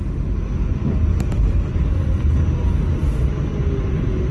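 Low rumble of an R46 subway car's wheels on the rails, heard from inside the car as the train pulls into a station. A sharp click about one and a half seconds in, and near the end a tone that falls slowly in pitch as the train slows to a stop.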